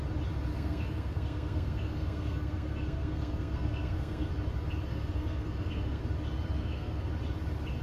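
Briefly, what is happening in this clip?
New Flyer XDE40 diesel-electric hybrid bus running steadily, heard from inside the cabin: an even low rumble with a steady hum.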